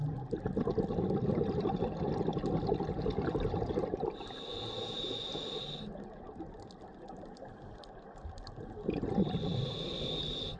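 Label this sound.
scuba regulator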